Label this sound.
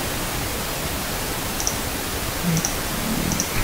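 computer mouse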